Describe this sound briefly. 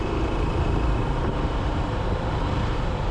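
Yamaha SR400's single-cylinder four-stroke engine running while riding, heard from the handlebars with wind rushing past; the engine note rises and falls a little with the throttle.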